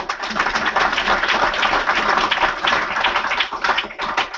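Audience applauding: dense clapping that thins to a few scattered claps and stops near the end.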